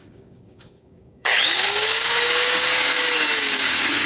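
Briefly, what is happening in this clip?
Corded electric angle grinder switched on with a rising whine and cutting into a wooden board, its pitch sagging under the load of the cut.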